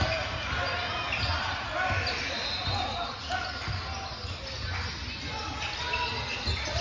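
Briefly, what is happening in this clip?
Basketball being bounced on a hardwood gym floor during play, with indistinct voices of players and spectators, all echoing in the large gym.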